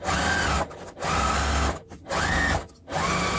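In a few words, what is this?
sewing machine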